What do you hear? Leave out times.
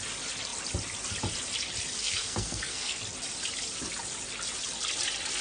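Kitchen tap running into a stainless steel sink, water splashing steadily.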